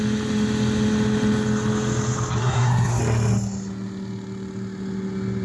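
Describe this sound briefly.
Kitfox Model 3 ultralight's Rotax 582 two-stroke engine running steadily as the plane taxis and takes off.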